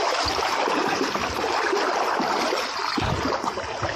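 Shallow water splashing and sloshing around a person's legs as he wades, with many small splashes throughout.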